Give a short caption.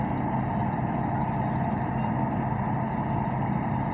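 Bizon Z056 combine harvester and Case 140 CVX tractor running together in a field: a continuous, even drone of diesel engines and machinery with a steady high hum through it.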